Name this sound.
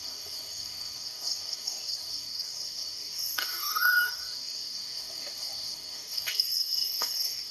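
insects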